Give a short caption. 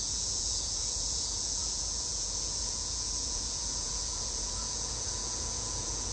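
Steady, high-pitched buzzing of insects.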